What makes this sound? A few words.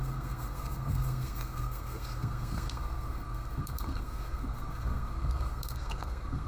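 computer mouse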